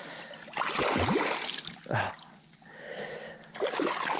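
A small hooked tarpon thrashing at the surface beside the boat, splashing water in several irregular bursts.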